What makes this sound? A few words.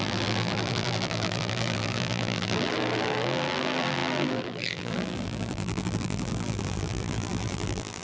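dragster engine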